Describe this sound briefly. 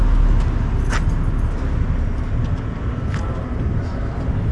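A car passing by on a city street.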